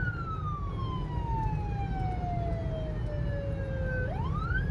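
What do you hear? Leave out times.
American police car siren on wail.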